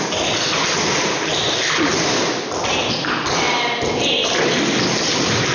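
Tap shoes striking a wooden studio floor: several dancers tapping out steps together in quick, dense clusters of clicks and heavier thuds.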